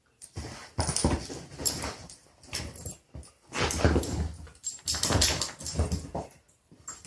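Two beagles play-fighting on a couch: several bursts of dog play noises and scuffling on the cushions, with short pauses between them.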